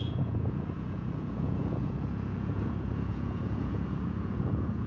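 Motorcycle engine running steadily while riding slowly, with wind and road noise on the microphone. A short high tone sounds right at the start.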